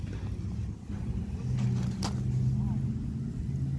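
A low, steady engine hum comes in about a second in, with a single sharp click about two seconds in.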